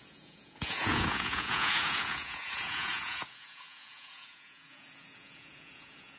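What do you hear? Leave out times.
CNC plasma cutter torch cutting steel plate.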